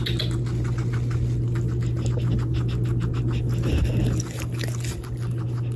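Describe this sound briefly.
Guinea pig munching leafy greens.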